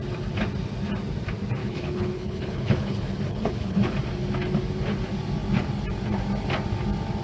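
Tumble dryer running with its drum turning: a steady low hum with irregular light knocks and clicks from the load tumbling inside.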